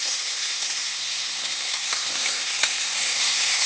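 Thin-sliced bacon sizzling in a frying pan on high heat, with a steady hiss and a few small pops. The sizzle grows a little louder about three seconds in as a second strip goes into the pan.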